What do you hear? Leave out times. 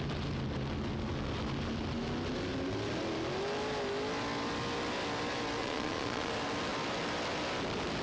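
Dirt-track modified race car's V8 engine heard from inside the cockpit, running hard and loud at racing speed.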